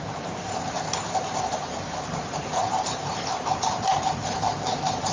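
Light, irregular clicks and taps, with one sharper click about three and a half seconds in, over a faint steady whine.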